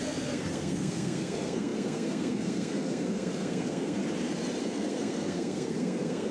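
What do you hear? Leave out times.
Long freight train passing at speed behind a diesel locomotive.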